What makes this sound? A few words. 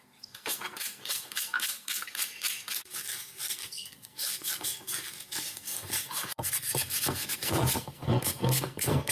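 hand rubbing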